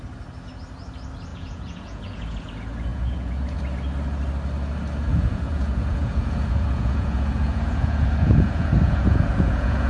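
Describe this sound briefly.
Road vehicle engines idling and creeping along.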